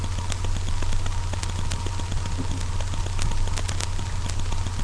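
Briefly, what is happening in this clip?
Steady low electrical hum with a thin high-pitched whine from a webcam microphone, with faint scattered clicks throughout.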